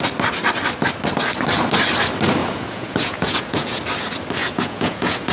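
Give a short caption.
Chalk writing on a blackboard: a run of faint, irregular taps and short scrapes as words are chalked up.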